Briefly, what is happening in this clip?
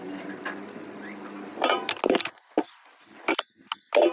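Handling noise from wiring a small plastic switch with a screwdriver: a faint steady hum.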